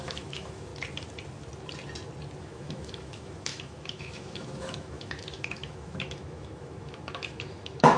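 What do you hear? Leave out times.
Hot frying oil in a kadhai crackling, with scattered small irregular pops and spits.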